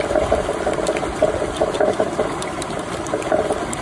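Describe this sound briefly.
A stream running steadily.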